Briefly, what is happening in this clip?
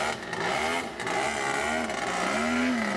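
Desert Aircraft DA-170 two-stroke petrol engine of a 40% scale Yak 55 radio-controlled aerobatic plane, running loud with its pitch swinging up and down again and again as the plane flies aerobatics.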